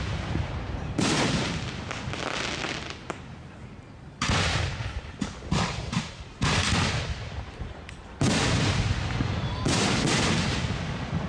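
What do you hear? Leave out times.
Aerial firework shells bursting.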